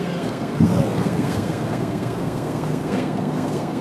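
Wind on the microphone over the wash of choppy sea water around a boat, a steady rushing noise with a brief low bump about a second in.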